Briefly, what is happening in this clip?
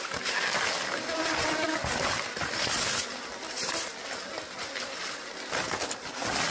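A thin plastic bag rustling and crinkling in repeated short bursts as it is opened out and shaken.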